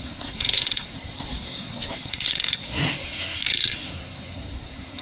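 Socket ratchet wrench clicking in three short bursts of rapid clicks as a bolt is turned.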